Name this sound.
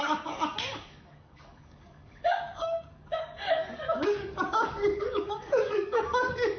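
laughter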